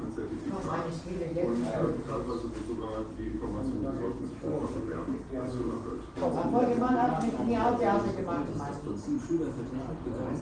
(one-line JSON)
{"title": "Oberbarmen, Wuppertal, Deutschland - adler-klause", "date": "2011-02-17 18:30:00", "description": "adler-klause, berliner str. 149, 42277 wuppertal", "latitude": "51.28", "longitude": "7.22", "altitude": "163", "timezone": "Europe/Berlin"}